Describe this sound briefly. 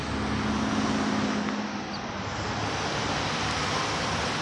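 Car traffic at a busy intersection.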